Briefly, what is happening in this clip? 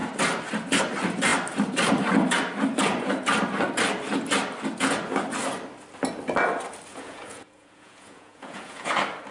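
Hand tools shaving wood from the tapered scarf end of a wooden boat plank.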